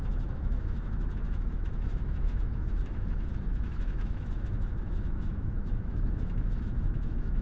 Estonia oil shale mine
The sounds of the surroundings and the wall of the biggest oil shale mine in Estonia
2 July 2010, 14:50